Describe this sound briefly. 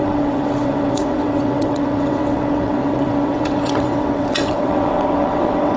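Powered-on Atari 1050 floppy drive humming steadily, with a few sharp clicks.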